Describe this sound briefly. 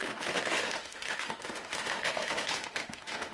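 Cracker packaging being handled.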